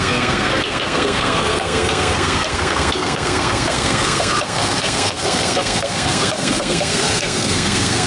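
Paneer bhurji frying in butter in a wide metal pan, sizzling steadily, with frequent clicks and scrapes of a spatula against the metal. Street traffic runs underneath.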